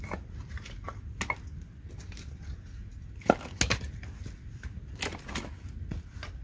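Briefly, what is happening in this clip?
Split kindling pieces knocking and clacking against each other as they are picked up and stacked into an armload, with rustling of a jacket and gloves.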